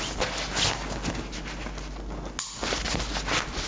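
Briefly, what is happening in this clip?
Crinkling and rustling of a nylon waterproof dry bag being handled, packed and closed by hand, full of short sharp crackles.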